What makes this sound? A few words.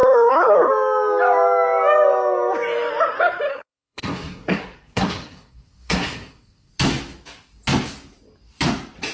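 dog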